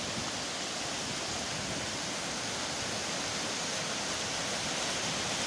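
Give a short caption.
A fast mountain river rushing over rocks in whitewater rapids, a steady roar of churning water from a river running high.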